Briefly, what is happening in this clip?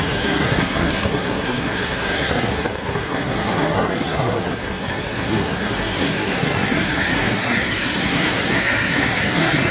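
Airbus A330-200's two turbofan engines at takeoff thrust as the airliner lifts off and climbs away: a loud, steady jet rush with a thin high whine running through it.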